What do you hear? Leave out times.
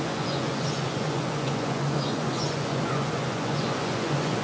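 Steady outdoor background noise with a low hum.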